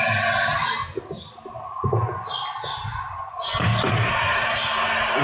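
Electric heat gun blowing against tint film on a tractor window. Its hiss fades about half a second in, leaving short high chirps and a couple of sharp knocks, then comes back near the end.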